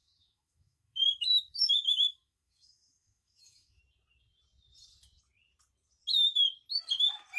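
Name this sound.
thrush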